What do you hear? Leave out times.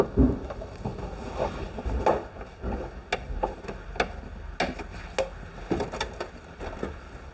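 Scattered sharp clicks and light knocks of a screwdriver and hands working at the terminals of an electrical distribution board.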